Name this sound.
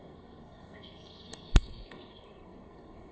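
scissors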